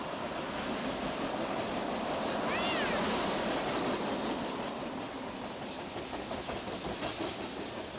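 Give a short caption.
Freight train cars rolling past close by: a steady rumble and clatter of steel wheels on the rails that swells and eases as the cars go by.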